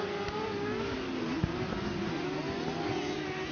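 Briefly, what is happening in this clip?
Several kartcross buggies racing on a dirt track, their high-revving motorcycle engines overlapping and rising and falling in pitch as they accelerate and lift off.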